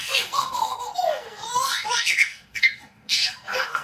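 Babies laughing together in repeated bursts of giggles and belly laughs, with a short break about three seconds in before the laughter picks up again.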